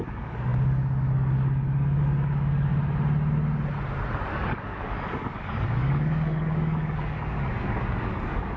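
Car engine droning at a steady pitch under tyre and road noise, heard from inside the cabin while cruising on a highway. The engine tone fades out for a moment near the middle, then comes back with a short rise in pitch.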